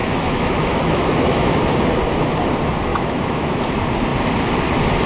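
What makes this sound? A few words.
ocean waves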